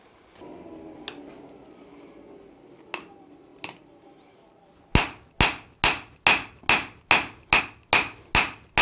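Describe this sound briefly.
Blacksmith's hand hammer striking a glowing steel axe blank on the anvil.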